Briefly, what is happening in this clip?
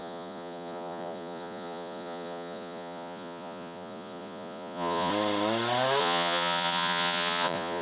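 Chainsaw cutting wood in three long runs, its engine pitch rising and falling as it works under load, with a low steady running sound between the first spells.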